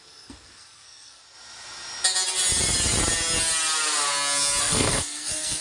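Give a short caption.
Saw cutting in rapid back-and-forth strokes, each stroke with a rasping, squealing pitch.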